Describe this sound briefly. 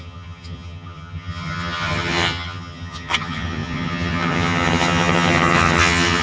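A motor vehicle running in the background.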